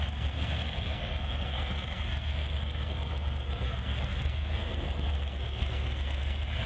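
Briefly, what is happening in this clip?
Metre-gauge diesel freight locomotive approaching and passing close by, its engine running with a loud, deep, steady drone.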